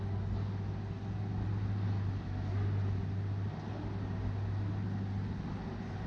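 Street noise carried by a steady low engine hum from a motor vehicle, a little louder around the middle.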